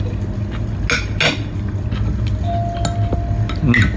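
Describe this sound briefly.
Metal forks and spoons clinking and scraping against plates and bowls while eating: irregular sharp clinks.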